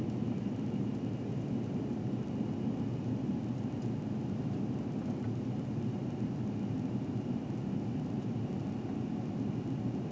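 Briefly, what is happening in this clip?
Steady low roar of engine and airflow noise inside the cabin of an Airbus A340-300 in flight, with a faint steady high whine above it.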